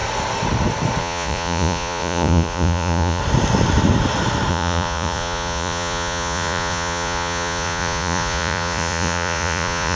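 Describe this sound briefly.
John Deere 8420's six-cylinder diesel engine running steadily under heavy load, pulling a deep tillage cultivator at full working depth.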